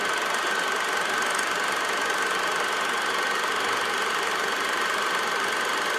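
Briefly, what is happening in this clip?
Film projector running steadily, its motor and film mechanism clattering evenly under a constant high whine.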